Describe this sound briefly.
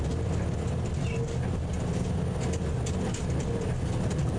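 A train running along the track behind a DSA-class diesel locomotive: a steady low engine rumble with scattered clicks and rattles of the wheels over the rails.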